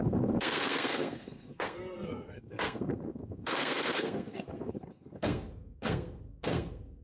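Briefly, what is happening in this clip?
Browning M1919 machine gun firing short bursts of automatic fire, each burst trailing off in a long echo.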